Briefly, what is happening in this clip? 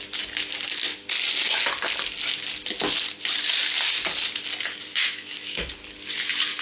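Clear plastic packaging bag crinkling and a cardboard box and plastic parts being handled, with many light clicks and taps.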